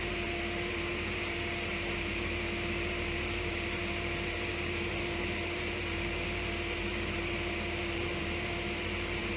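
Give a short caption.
Step-motor-controlled CNC milling machine running with its circular saw blade spinning: a steady, loud mechanical hum and hiss with a constant tone.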